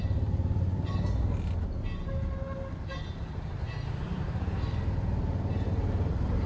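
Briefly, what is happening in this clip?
Auto-rickshaw ride.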